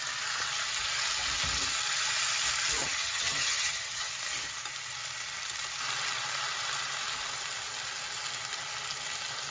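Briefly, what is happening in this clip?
Beef and seaweed sizzling in sesame oil in a non-stick pan, stir-fried with a wooden spatula.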